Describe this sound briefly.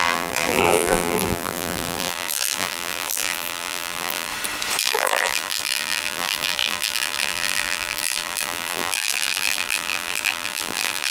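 Small hand tools and metal screws, nuts and bolts clicking and clattering against a hard plastic RC truck body and the bench as the body hardware is tightened and the body handled. The clicks come irregularly, in bunches, with quieter gaps between them.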